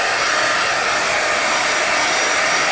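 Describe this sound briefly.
Marvy craft embossing heat gun blowing steadily, its hot air shrinking plastic wrap onto a game box.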